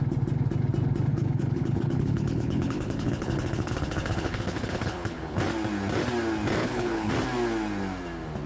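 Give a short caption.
Yamaha F1ZR's 110 cc two-stroke single running through an original AHM (Ampang Hoong Motor) exhaust: it idles.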